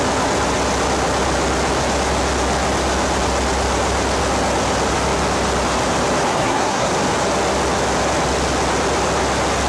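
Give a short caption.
Loud, steady drone of a ship's engine-room machinery running: a dense, even noise over a low hum, with no distinct knocks or breaks.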